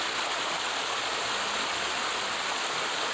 Tech Note : SP-TFB-2 binaural microphones → Sony PCM-M10, listen with headphones.
France métropolitaine, France